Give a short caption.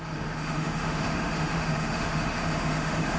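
The International DuraStar 4400's six-cylinder turbo diesel runs steadily with the PTO engaged, powering the hydraulics that move the bucket boom.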